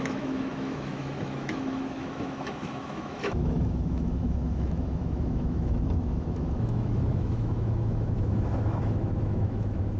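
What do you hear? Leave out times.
Running noise of a motor vehicle heard from inside.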